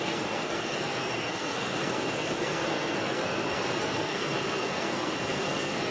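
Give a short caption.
Jet airliner engines running.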